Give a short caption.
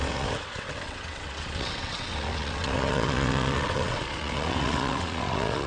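Two-stroke enduro dirt bike engines: a steady idle, with the revs rising and falling in surges several times, and a couple of sharp knocks in between.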